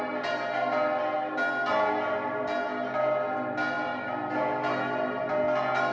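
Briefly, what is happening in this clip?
Full peal of swinging church bells, all ringing together: a ring of bronze bells cast mainly by Johann Hahn of Landshut, the largest on A-flat. The strikes overlap steadily and irregularly, with no pause.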